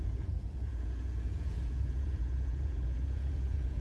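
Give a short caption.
Vehicle engine and tyre noise heard from inside the cab while driving on a wet road.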